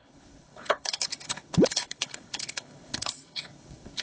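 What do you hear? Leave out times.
Irregular metallic clicks and clinks of a hand tool and the loosened crankshaft pulley of a Porsche 996 Turbo engine as the pulley is worked off the crank.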